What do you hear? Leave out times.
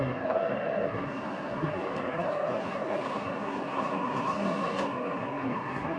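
JR East E233-series electric train running, heard from inside a motor car: steady running noise with the whine of the VVVF inverter and traction motors, one tone slowly falling in pitch while another rises slightly.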